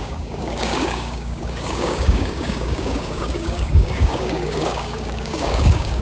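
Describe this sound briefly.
Small waves lapping on a pebble shore, with wind rumbling on the microphone and a few stronger gusts knocking on it, and faint voices in the background.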